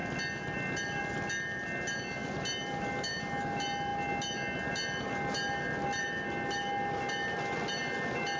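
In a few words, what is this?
crossing bell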